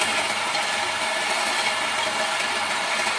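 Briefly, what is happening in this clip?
Electric motor of a homemade wood lathe running steadily, with a hand-held chisel scraping and cutting the spinning wooden blank; the hiss of the cut swells and fades as the tool is pressed in and eased off.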